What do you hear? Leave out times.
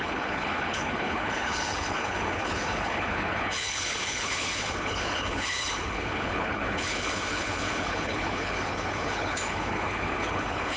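GWR Hitachi Class 800 train, unit 800 302, running in over the pointwork.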